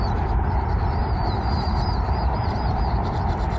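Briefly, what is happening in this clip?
Small birds chirping: many short, high, arching notes in quick clusters, over a steady rushing background noise.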